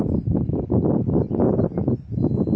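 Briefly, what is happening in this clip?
Loud, irregular rumbling and crackling noise on the microphone, rough and uneven throughout.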